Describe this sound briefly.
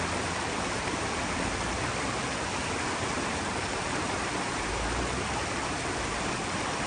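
Fast shallow stream rushing over rocks, a steady loud wash of water.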